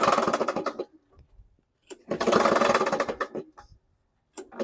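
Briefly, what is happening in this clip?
A Toro Recycler walk-behind mower engine being pull-started by its recoil cord.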